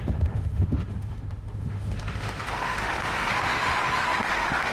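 A horse's hoofbeats as it canters on turf. About two seconds in, a large crowd breaks into applause that swells and holds, greeting a clear show-jumping round with no jumping penalties.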